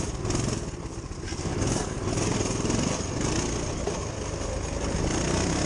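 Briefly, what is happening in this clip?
Coleman CT200U-EX minibike's 196cc single-cylinder four-stroke engine running.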